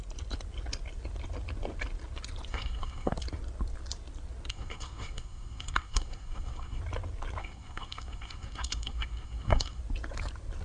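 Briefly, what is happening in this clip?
Close-miked chewing of soft, doughy food, with scattered irregular wet mouth clicks, over a steady low hum.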